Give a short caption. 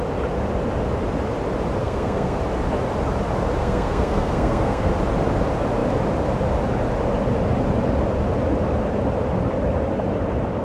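Steady wind noise buffeting the microphone, a continuous rumbling hiss with no breaks.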